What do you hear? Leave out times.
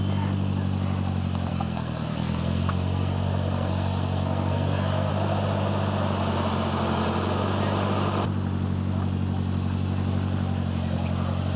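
Suzuki Jimny's 1.5-litre four-cylinder petrol engine running at low revs as the vehicle crawls over rough ground.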